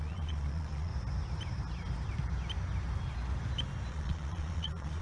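Wildlife telemetry receiver beeping with short, faint, evenly spaced pulses about once a second: the pulsed signal from a research animal's radio transmitter, picked up through a directional antenna. A steady low rumble runs underneath.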